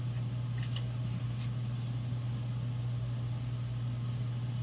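Steady low hum, with a couple of faint ticks from playing cards being handled.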